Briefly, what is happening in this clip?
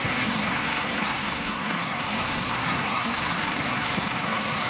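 Twin-turbine Eurocopter AS365 Dauphin air ambulance helicopter running on the ground with its main rotor turning: a steady rotor and engine noise with a constant high-pitched turbine whine over it.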